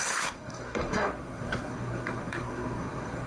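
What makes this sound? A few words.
drill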